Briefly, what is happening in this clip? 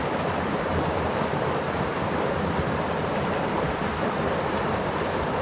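Shallow stream running over a stony bed close to the microphone.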